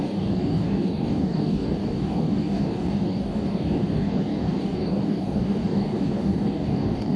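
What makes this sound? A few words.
jet airliner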